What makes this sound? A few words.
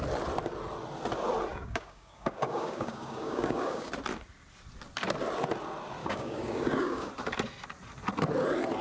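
skateboard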